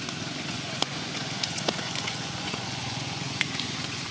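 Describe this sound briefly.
Rain falling on forest leaves.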